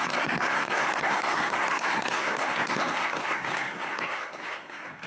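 Audience applauding, with many sharp individual claps standing out. The applause fades away over the last second or so.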